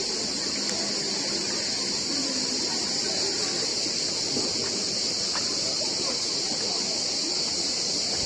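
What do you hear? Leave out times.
A steady, high chorus of cicadas chirring without a break, with faint voices of people in the background.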